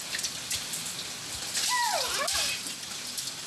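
Scattered drips and bare feet splashing through shallow puddles on wet concrete, with a louder splash about two and a half seconds in. A brief high sliding call is heard just before it.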